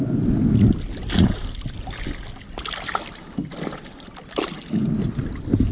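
A small bass being reeled in beside a kayak: a spinning reel cranking and the fish splashing at the surface, with several sharp knocks and uneven rumble from handling and wind on the camera microphone.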